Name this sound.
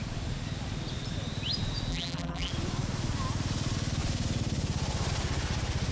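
ambient noise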